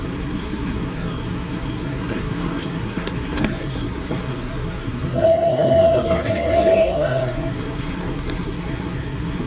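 Boat engine idling steadily, a low even hum. Just past the middle a loud, steady high tone sounds for about two seconds.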